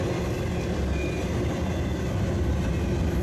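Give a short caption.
Double-stack intermodal container train rolling past at close range: a steady, loud noise of steel wheels running on the rails as the well cars go by.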